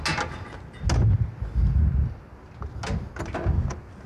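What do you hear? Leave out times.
Irregular knocks and clunks of metal parts being handled on an old excavator.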